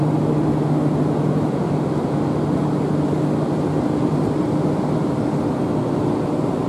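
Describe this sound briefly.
A Hiroshima Electric Railway 5100-series low-floor tram stands at the platform with its onboard equipment running. It gives a steady low hum over an even rushing noise.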